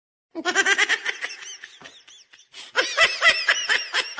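Men laughing: a quick string of ha-ha pulses starting about half a second in, with a louder round of laughter about three seconds in.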